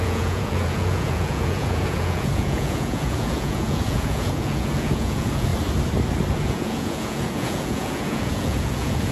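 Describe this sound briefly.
Motorboat under way at speed: engine drone under the rush of its churning wake, with wind buffeting the microphone.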